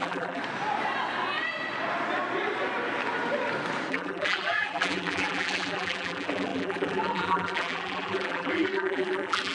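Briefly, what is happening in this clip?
Ice hockey game in play: indistinct voices of spectators and players throughout, with repeated sharp thuds and slams of the puck and players hitting the boards.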